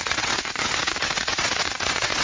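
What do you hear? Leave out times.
TNT Retro Finale Fountain, a ground fountain firework, burning with rapid, continuous crackling.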